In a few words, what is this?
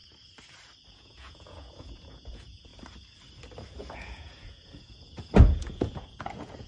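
car door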